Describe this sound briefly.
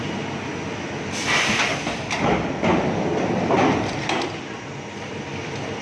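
High-frequency PVC welding machine working against a steady machine hum.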